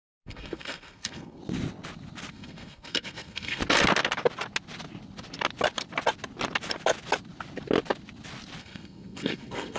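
Wax crayons being handled: light clicks and taps as they are picked up and set down on a wooden bench and stood in a metal tin, with one louder clatter about four seconds in.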